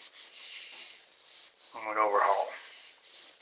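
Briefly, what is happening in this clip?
Cloth rag rubbing inside the cylinder bores of a bare small-block Chevy 400 cast-iron block, a quick run of scratchy wiping strokes as the freshly honed bores are cleaned out.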